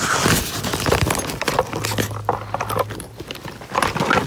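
Packing material rustling and crinkling as it is pulled out of the pockets of a new bag, with scattered small clicks and knocks from the bag.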